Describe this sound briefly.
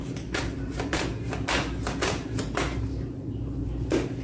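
Tarot cards being handled and laid down: a string of light, separate card taps and snaps, irregularly spaced, over a faint steady hum.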